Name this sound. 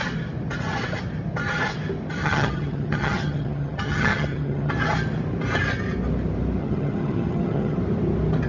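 scraper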